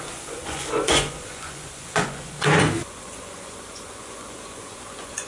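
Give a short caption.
A plastic food tray being handled and a microwave oven's door opened and shut: a run of clacks and knocks.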